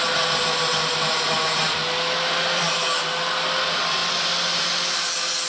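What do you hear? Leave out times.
Angle grinder with a flap disc grinding a steel plate clean, its motor whine holding steady under the grinding noise.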